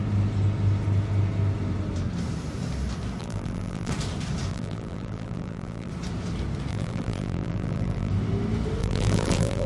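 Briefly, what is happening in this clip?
Scania DC9 nine-litre six-cylinder diesel of a Scania K94UB bus running under way, heard from inside the bus, with a ZF five-speed automatic gearbox.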